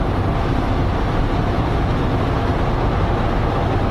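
Steady rumble of a moving passenger train heard from inside the railcar.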